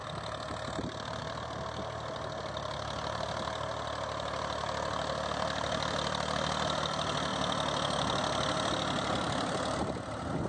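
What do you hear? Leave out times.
Massey Ferguson 1035 tractor's three-cylinder diesel engine running steadily under load as it pulls a spring-tine cultivator through the soil.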